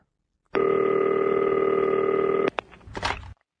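A telephone rings once, a steady ring of about two seconds, then cuts off with a click as it is answered, followed by a brief handling noise.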